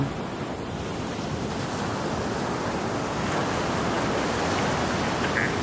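Steady wash of surf breaking on a sandy beach.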